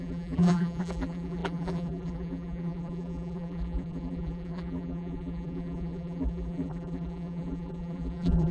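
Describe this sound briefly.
Car engine and road noise heard from inside the vehicle, a low steady rumble.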